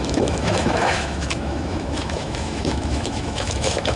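Scattered light clicks and rustles of hands handling a potted geranium and its pot, with one sharper click nearly three seconds in.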